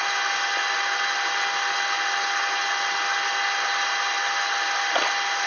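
Vacuum carbon coater's pumps running: a steady whirring hiss with a thin high hum, and two light clicks half a second apart about five seconds in.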